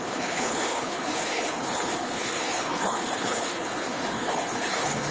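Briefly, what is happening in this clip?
Handheld gas torch burning with a steady hiss as its flame is played around an aluminium crankcase half, heating the bearing bore so it expands and lets go of the crankshaft bearing.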